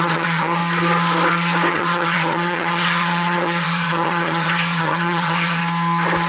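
Hand-held immersion blender running steadily in a tub of egg, lemon and oil, emulsifying it into thickening mayonnaise as more oil goes in: a steady motor hum with a churning, sloshing noise over it.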